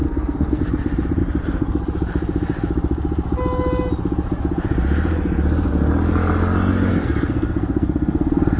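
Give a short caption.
Bajaj Pulsar 125's single-cylinder engine running steadily at low speed as the bike rolls slowly, heard from the rider's helmet.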